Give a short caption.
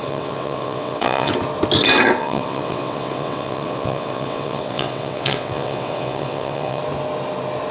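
Washed plastic exhaust fan parts being dried and handled at a stainless steel sink: a handful of separate knocks and clatters as the pieces bump the sink and each other, over a steady hum.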